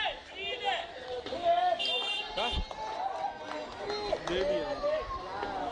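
Several people's voices calling out and talking over one another, with a brief high shrill call about two seconds in.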